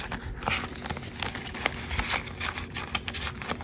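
Paper bills rustling and a clear plastic binder pouch crinkling as cash is handled and slipped into it, with many small irregular crackles and clicks.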